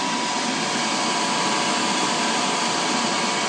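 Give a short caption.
Small semi-automatic plastic thermoforming machine at work.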